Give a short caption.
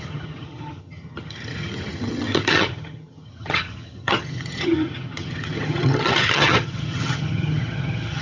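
Diecast metal toy cars being handled and set down on a plastic storage case: irregular clicks, taps and knocks of metal on hard plastic, some louder clacks among them.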